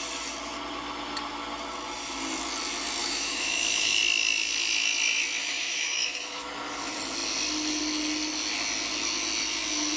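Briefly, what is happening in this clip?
Wood-turning lathe running steadily while a small hand-held turning tool cuts a spinning wooden bobbin's flange. The cutting comes in several stretches of scraping hiss that start and stop over the motor hum.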